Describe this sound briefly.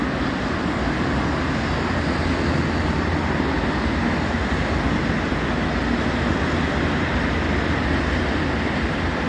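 Road traffic on a busy multi-lane avenue: a steady wash of passing cars, buses and motorbikes, heard from above.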